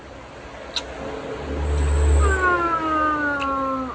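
A long hummed "mmm" from a person eating fruit. It starts about one and a half seconds in, holds for about two and a half seconds and sinks slowly in pitch, with a small click about a second in.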